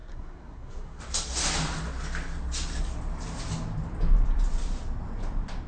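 A person moving about inside an empty metal van body: a run of scuffing and rustling noises, with a dull low thump about four seconds in.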